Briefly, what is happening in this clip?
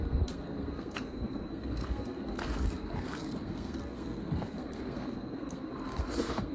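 Close-up eating sounds of rice and curry eaten by hand: wet chewing and mouth smacks with irregular small clicks, and fingers squishing the rice together on the plate.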